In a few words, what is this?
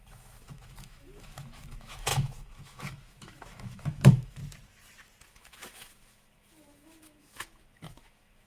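cellophane wrapper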